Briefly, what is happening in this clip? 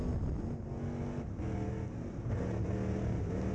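Dirt late model's V8 engine at racing speed, heard from inside the car.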